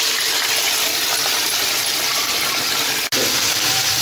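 Mixed chopped vegetables sizzling in hot oil in a kadai, a steady hiss that cuts out for an instant about three seconds in.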